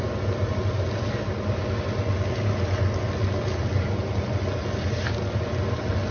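Green beans sizzling in a frying pan on high heat while being stirred, over a steady low kitchen hum.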